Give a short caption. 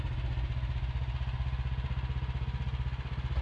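The Woodland Mills HM130MAX portable bandsaw mill's gas engine runs steadily.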